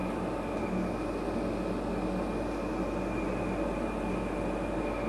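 DC1100 industrial dust collector running at full speed: a steady rush of air from its fan with a thin, steady high whine over it.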